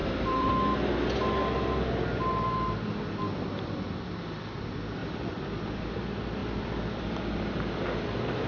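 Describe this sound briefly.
Diesel farm machinery running steadily.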